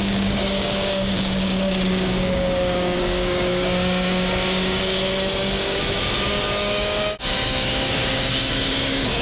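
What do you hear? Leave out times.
Lotus Exige GT3 race car's engine heard loud from inside the cockpit, running hard under racing load, its note gliding up and down and stepping in pitch a few times.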